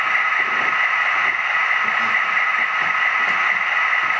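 Diesel engine sound from an HO-scale SD45T-2 model's LokSound DCC sound decoder, heard through its small speaker as a steady hiss with a high whine and faint low rumbling.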